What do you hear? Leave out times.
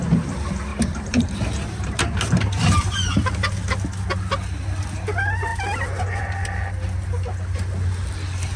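Old English game and Azteca bantam chickens clucking and calling on and off, over a steady low hum. Scattered sharp knocks and clatters run through it.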